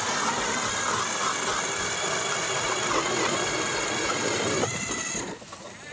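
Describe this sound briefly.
A 40-volt lithium-battery electric ice auger drilling a hole through lake ice: a steady motor whine over the grinding of the bit cutting ice.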